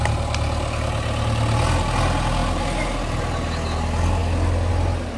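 JCB 3DX backhoe loader's diesel engine running steadily under light load, its low note shifting about one and a half seconds in and rising again near the end.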